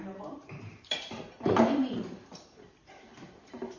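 Dishes and cutlery clinking, with one sharp ringing clink about a second in, under voices.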